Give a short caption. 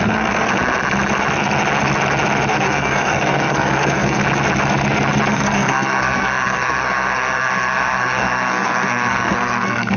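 Motor scooter engine running under way.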